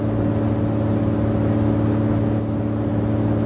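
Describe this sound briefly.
Motor river boat's engine running at a steady speed, a constant loud drone with a hiss above it.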